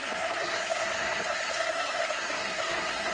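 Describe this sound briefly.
Electric motor of a pig-feed delivery cart running steadily as it conveys feed out through its discharge sleeve into a trough.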